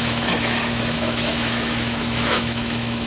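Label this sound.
cloth rustling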